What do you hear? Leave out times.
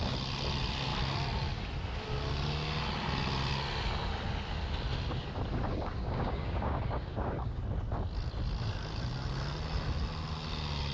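Farm tractor's diesel engine working hard while pushing soil, its note rising and falling with the throttle.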